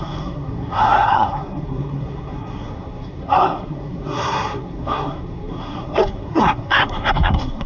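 A man breathing hard between sprints, with separate heavy exhales and gasps and a few short sharp squeaks around six to seven seconds in. Near the end the sound jumps to a loud rush of running footsteps and wind on the microphone as he starts to sprint.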